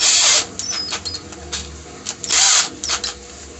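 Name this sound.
drill chuck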